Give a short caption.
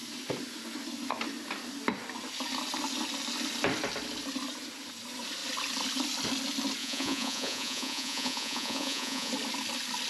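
Water running into a kitchen sink and rushing down its drain in a steady flow, with a few knocks.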